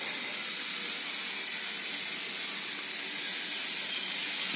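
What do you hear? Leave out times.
Steady outdoor background hiss with no clear source.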